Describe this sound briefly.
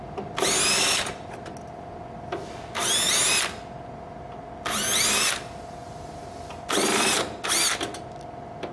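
Makita cordless drill with a Phillips bit backing out panel screws.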